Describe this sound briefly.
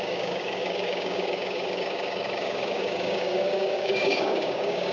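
Branson 2515h compact tractor's three-cylinder diesel engine running steadily, its pitch rising and falling several times as the front loader and its tooth-bar bucket are worked against a bush.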